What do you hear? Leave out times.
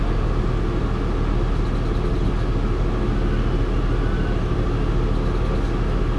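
Steady low hum of a Nippon Sharyo diesel multiple unit's diesel engine. It is heard from inside the passenger car as the train creeps along a station platform.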